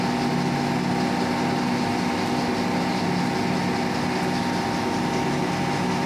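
Tehag 6000 kg welding positioner's power tilt drive running, a steady hum with a higher whine above it as the heavy table tilts over.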